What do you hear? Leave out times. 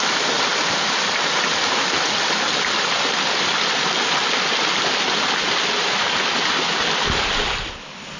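Rushing water of a spring-fed waterfall and stream, a steady hiss.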